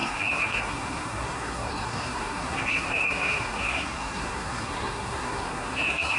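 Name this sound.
bird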